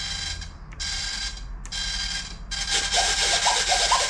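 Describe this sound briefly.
The E-flite UMX Timber X's micro servos whine in short bursts as the transmitter sticks drive the flaperons and other control surfaces.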